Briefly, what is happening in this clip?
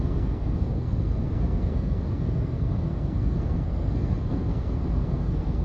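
Steady cabin noise of a car cruising on a motorway: a low road rumble with tyre and wind noise, even throughout.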